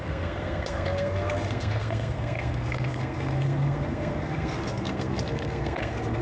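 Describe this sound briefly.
Wolfdog eating dry kibble from a stainless steel bowl: chewing and crunching, with scattered small clicks, over a steady low hum.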